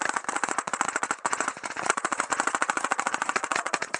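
Paintball markers firing rapidly, a dense, irregular crackle of overlapping shots at roughly ten a second.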